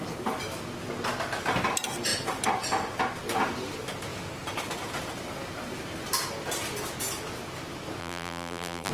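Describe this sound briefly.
Metal spoon and shellfish clinking against a copper sauté pan and a china plate during plating.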